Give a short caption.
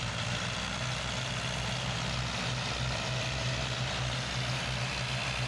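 Small diesel tractor engines running steadily under load, with a low, pulsing note, as several tractors hitched in a line haul a heavily loaded sugarcane trolley.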